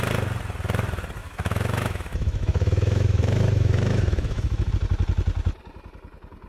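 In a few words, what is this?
ATV engine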